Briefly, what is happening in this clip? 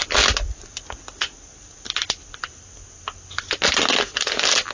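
Crinkling of a thin plastic blind-bag wrapper being handled and turned over in the hands, in several short crackly bursts with pauses between.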